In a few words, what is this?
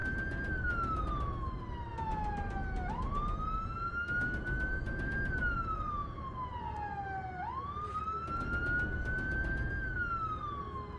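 siren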